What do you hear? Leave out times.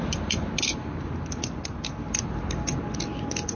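Balisong (butterfly knife) trainer being flipped in rollovers: a string of sharp, irregular clicks from the handles swinging on their pivots.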